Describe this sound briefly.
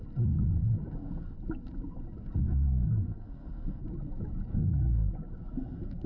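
Underwater sound of a scuba diver breathing through a regulator.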